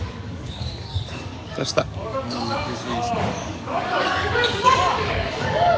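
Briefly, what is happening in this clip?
A basketball game in a large echoing sports hall: the ball bouncing on the wooden court, with players' and spectators' voices calling out.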